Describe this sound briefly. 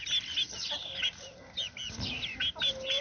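A flock of young hens chirping and trilling in short, high, overlapping calls throughout, with scattered clicks and rustles as they peck at dandelion leaves.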